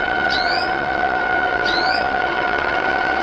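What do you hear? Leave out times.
A continuous steady high tone, like an alarm, holds unbroken throughout.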